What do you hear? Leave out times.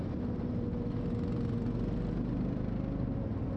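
Honda four-stroke engine of a rental go-kart running hard at racing speed, heard onboard over a steady rush of wind noise. Its pitch falls and climbs again several times.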